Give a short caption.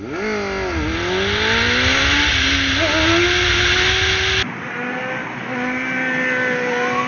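Motorcycle engine running at speed and revving up and down, with heavy wind noise on the microphone.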